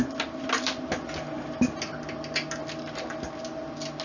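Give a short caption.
A screwdriver clicking and scraping against a screw and the metal of a Mini-ITX computer case, a run of light, irregular taps and ticks.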